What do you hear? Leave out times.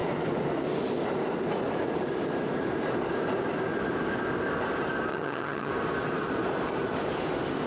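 R32 subway train passing through the station at speed without stopping.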